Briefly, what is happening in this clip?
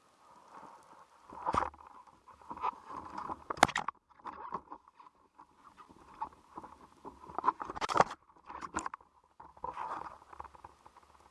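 Underwater sound picked up through a camera housing on a speargun.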